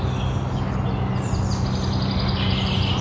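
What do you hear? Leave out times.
Small songbirds chirping and singing on and off in the surrounding trees over a steady low background hum.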